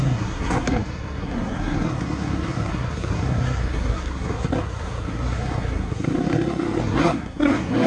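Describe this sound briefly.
Dirt bike engine revving up and down as it is ridden along a dirt track, its pitch rising and falling again and again with throttle and gear changes.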